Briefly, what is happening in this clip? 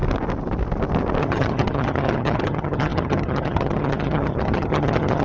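Wind buffeting hard on the microphone of a motorcycle moving at road speed, with a dense low rumble of engine and road noise beneath it.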